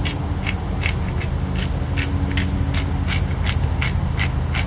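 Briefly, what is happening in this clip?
Hand pepper mill grinding peppercorns.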